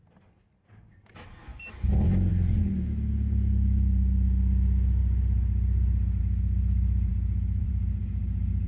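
Nissan N16 Pulsar's 1.8-litre four-cylinder engine started with the key: it catches about one and a half seconds in with a brief flare of revs, then settles into a steady idle around 1,000 rpm, heard from inside the cabin.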